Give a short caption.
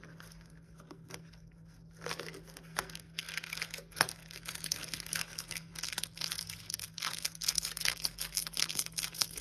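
Candy wrappers crinkling and tearing as hands twist and open them, in two long bouts.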